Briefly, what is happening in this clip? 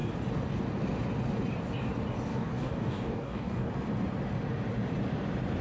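Steady road and engine rumble heard inside the cabin of a moving vehicle.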